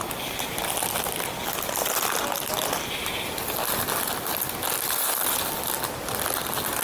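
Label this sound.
plastic wrap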